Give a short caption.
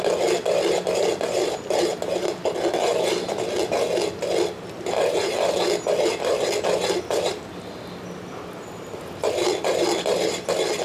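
A metal ladle stirring a thin yogurt gravy briskly in a metal pot, scraping and clinking against the bottom and sides. It is kept moving fast on high heat so the yogurt doesn't split before it boils.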